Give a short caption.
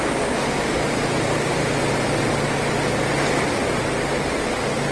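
Heavy tropical rain pouring down, a dense, steady hiss of rainfall on the road and roofs.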